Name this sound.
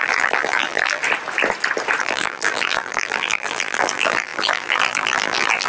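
applause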